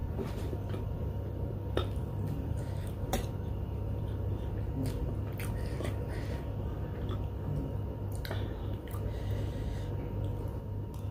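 Close-up eating sounds: soft chewing of rice and soup, with a few light clicks of a metal spoon against a ceramic bowl.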